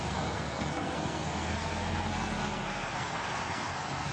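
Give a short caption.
Heavy diesel lorries, among them a Scania tractor unit, a stainless tanker and a Volvo F-series tractor with a low loader, driving past one after another. Engines are running and tyres are hissing on the road, with the engine note swelling and changing as each lorry passes.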